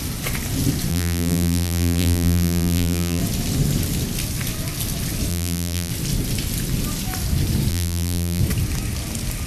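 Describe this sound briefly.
Moderate rain falling on the ground and roofs: a steady patter with scattered drop ticks over a low rumble that swells and fades.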